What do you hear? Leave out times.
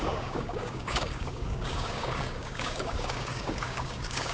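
A boat's engine running steadily at sea, with wind buffeting the microphone and water splashing against the hull.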